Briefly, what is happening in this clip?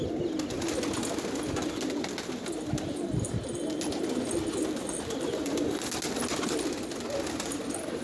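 A loft full of domestic pigeons, gola and racing pigeons, cooing together in a continuous chorus of overlapping low coos.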